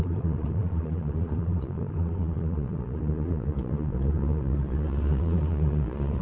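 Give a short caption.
Car cabin ambience while driving: a steady low rumble of engine and road noise heard from inside the car.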